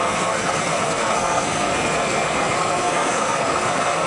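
Steady rush of airflow over the canopy and fuselage of an unpowered L-23 Super Blanik training glider as it rolls into a steep left turn.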